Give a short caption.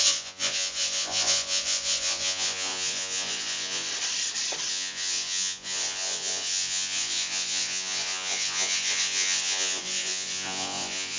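Sandpaper rubbed quickly back and forth over the willow of a cricket bat.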